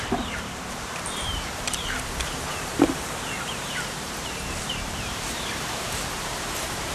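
Birds chirping in many short, high calls over a faint outdoor background, with one sharp knock about three seconds in.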